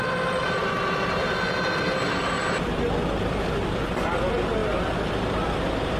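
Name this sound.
siren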